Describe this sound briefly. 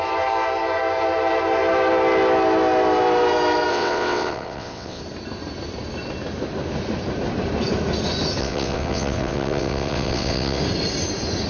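Freight locomotive's air horn blowing a long, loud chord for the grade crossing, growing louder and dropping in pitch as the engine passes.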